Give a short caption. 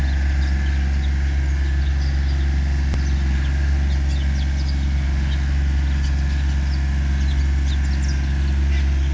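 A steady low mechanical hum, even in level throughout, with a few faint bird chirps.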